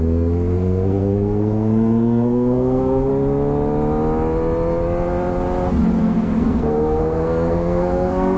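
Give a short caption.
Yamaha R15 V4's single-cylinder engine accelerating, its revs climbing steadily and dropping back at each upshift, several times over.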